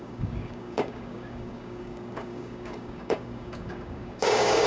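Two sharp clicks of the Aiwa CS-210 boombox's top-panel buttons and switches being worked, then a little over four seconds in its radio comes on suddenly and loud with a steady hiss of static.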